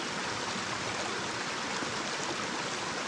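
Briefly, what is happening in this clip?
Small, shallow natural stream running over a little cascade: a steady, unchanging rush of flowing water, brighter in the upper range than in the low.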